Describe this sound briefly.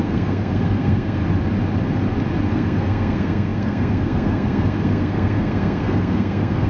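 Steady road noise inside a car cruising on a highway: a low engine and tyre drone with an even rush of air and road hiss.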